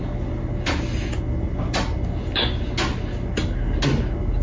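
Dry corn starch being chewed, giving a series of crisp clicks and squeaks about every half second.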